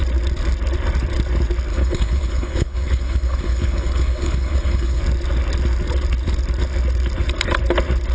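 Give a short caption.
A vehicle engine running steadily with a heavy low rumble as it travels along a bumpy grass track, with a few brief knocks.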